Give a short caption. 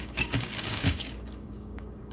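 Costume jewelry being handled and sorted: small clicks and short clattering rattles of beads and metal pieces knocking together.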